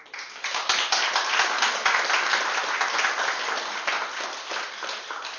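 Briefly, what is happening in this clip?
Audience applauding: after a short silence a few scattered claps come in.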